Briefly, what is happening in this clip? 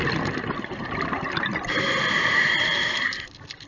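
Scuba diver breathing through a regulator: longer rushing exhalations of bubbles alternating with shorter hissing inhalations that carry a faint whistling tone, about three breaths with quiet gaps between.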